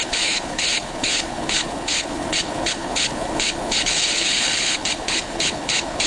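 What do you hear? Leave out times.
High-voltage spark crackling at a modified spark plug fed by an ignition coil and a 555-timer gating circuit.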